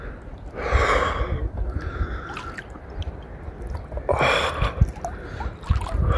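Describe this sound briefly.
A swimmer breathing hard in the 12 °C sea.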